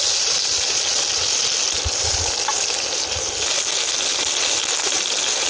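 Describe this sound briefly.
Ground mutton-and-beef burger patty sizzling in hot oil in a frying pan.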